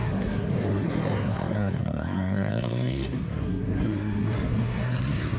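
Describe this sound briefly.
ATV engine revving on a steep dirt hill climb, its pitch rising and falling with the throttle.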